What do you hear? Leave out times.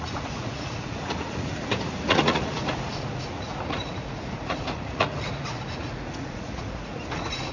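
Freight train rolling past.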